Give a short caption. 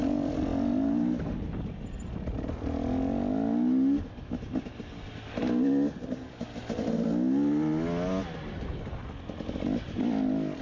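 Dirt bike engine revving, heard from on board: its pitch climbs and falls again and again.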